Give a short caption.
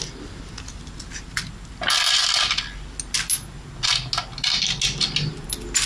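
Small metal jewellery charms and pendants clicking and clinking against each other as they are handled and dropped into a velvet drawstring pouch.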